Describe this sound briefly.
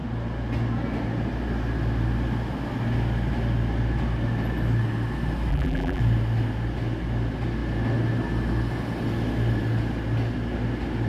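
Diesel train at a station platform, its engine running with a steady low drone.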